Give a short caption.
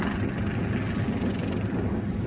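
Helicopter flying close by: a steady hum of rotor and engine.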